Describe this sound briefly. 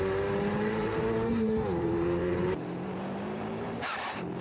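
Ariel Atom's engine heard onboard under hard driving: the revs climb and drop repeatedly as it pulls through the gears, with brief dips at the shifts.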